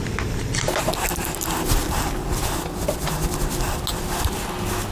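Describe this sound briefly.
Scattered light metallic clicks and taps of hand tools and a Yamaha Cygnus X 125 scooter's front disc brake caliper being handled and worked on with a hex wrench.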